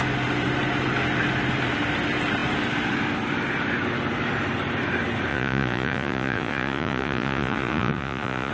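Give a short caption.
Car engine and road noise heard from inside the cabin while driving.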